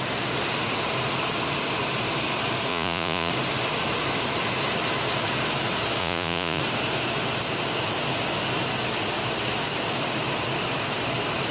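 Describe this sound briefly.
Heavy rain pouring steadily, a dense unbroken hiss.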